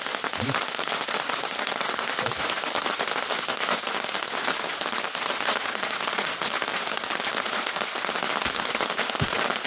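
Steady rain pattering, a dense hiss of many small drop ticks, with a few dull low thuds among it. It cuts off suddenly near the end.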